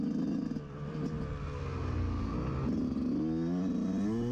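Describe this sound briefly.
Yamaha YZ125 two-stroke single-cylinder dirt bike engine under way, revving up and falling back again and again, with brief drops in loudness as the throttle is let off.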